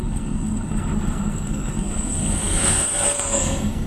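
Steady low road and engine rumble heard inside a moving car's cabin. A thin high whine swells in the second half and fades out just before the end.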